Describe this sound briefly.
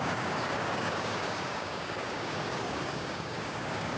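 Wind-driven waves on the flood-swollen Ganges washing against a stony bank, with wind over the microphone.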